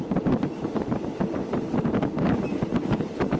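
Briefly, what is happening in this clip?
Passenger train running along the track, heard from inside the carriage: a steady rumble of wheels on rails with continual rattling and frequent sharp clicks and clacks.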